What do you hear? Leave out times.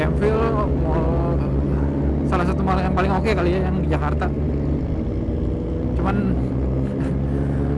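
Motorcycle engine running under way at road speed, heard from the rider's seat with wind noise, the engine note holding steady with small changes in pitch.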